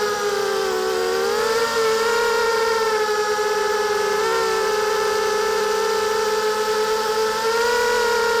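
Electric motors and propellers of a 250-size FPV racing quadcopter whining steadily, heard through its onboard camera. The pitch sags about one and a half seconds in and climbs back, with smaller dips and rises later as the throttle changes.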